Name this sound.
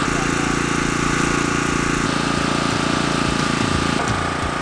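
machine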